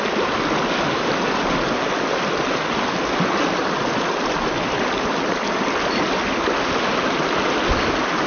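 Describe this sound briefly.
Fast river current rushing steadily over rocks and through white-water riffles, the river running high after the previous days' rain.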